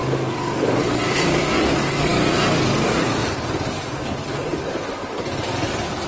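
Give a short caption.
Small motorbike engine running at low speed as it rolls through narrow lanes, with wind and road noise.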